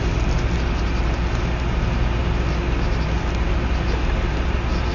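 Colored pencil rubbing faintly and steadily on hot-press watercolor paper as color is layered in with shading strokes.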